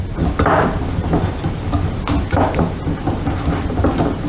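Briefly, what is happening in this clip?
Wire whisk beating egg, butter and flour batter in a small ceramic bowl, the wires tapping and scraping against the bowl.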